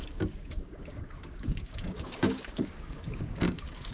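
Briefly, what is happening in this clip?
Water sloshing and slapping against the hull of a drifting offshore fishing boat, with wind on the microphone.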